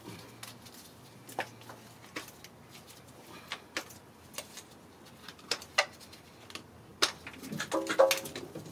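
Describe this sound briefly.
Hand tools and small metal engine parts clicking and clinking as parts are taken off an engine.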